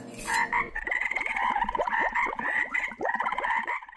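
Frogs croaking in a chorus: a fast pulsing call with many quick falling chirps under it, starting about half a second in.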